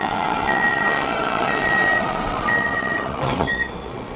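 Metro train door-closing warning: a high beep repeating about once a second, four times. About three and a half seconds in, the doors shut with a single knock, a last short beep is cut off, and the background noise drops.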